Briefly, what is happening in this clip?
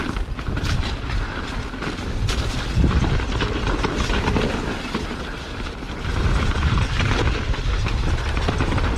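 Mountain bike descending a rough dirt trail at speed: tyres rumbling and the bike rattling and knocking over stones and roots, with heavy wind buffeting on the camera microphone.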